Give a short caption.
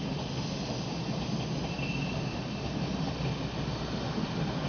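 A train running past on the tracks.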